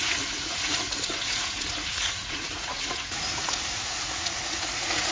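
Diced onions and carrots sizzling in hot fat in a cast-iron cauldron: a steady hiss with many small crackles and pops.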